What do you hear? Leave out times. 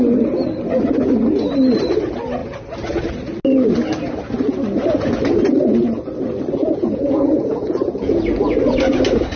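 A loft of domestic fancy pigeons cooing: many low, wavering coos that overlap into a continuous chorus.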